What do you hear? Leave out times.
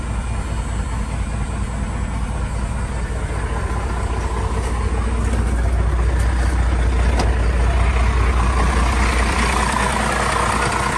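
A 1989 12-valve Cummins 5.9-litre inline-six diesel idling steadily, warming up after a cold start.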